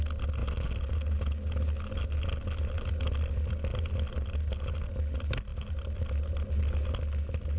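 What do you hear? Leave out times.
Wind buffeting the microphone of a bike-mounted camera as a mountain bike rolls steadily along a dirt track, a heavy continuous rumble. Under it are the tyres crunching on the dirt and small rattles of the bike over bumps.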